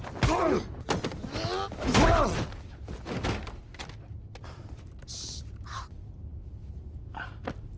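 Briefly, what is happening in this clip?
Two men fighting at close quarters.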